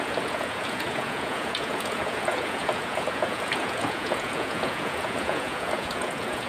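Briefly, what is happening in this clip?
Steady hiss and patter of rain, with scattered drips and no regular beat.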